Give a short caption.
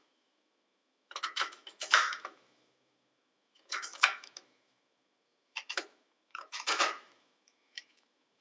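AA batteries being pushed one by one into the spring-contact battery compartment of a plastic trail camera.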